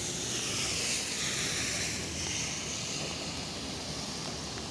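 Tyre hiss of a car passing on a wet road, swelling and dropping in pitch about one and a half seconds in, over a steady low traffic rumble.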